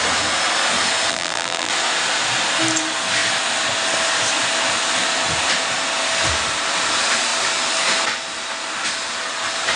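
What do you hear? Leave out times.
Steady, loud rushing noise of running machinery, like a blower, with a faint steady whine through it.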